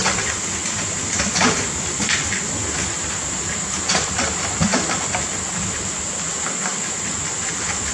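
Rabbits chewing fresh basil leaves: faint, irregular little crunches and clicks, a few louder than the rest, over a steady high-pitched hiss.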